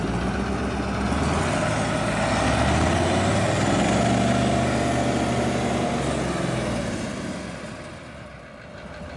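1982 White 2-180 Series II tractor's Caterpillar 3208 V8 diesel engine running, revved up for a few seconds and then brought back down. The sound drops off after the rev and fades out near the end.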